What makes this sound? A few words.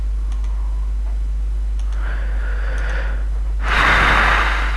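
sigh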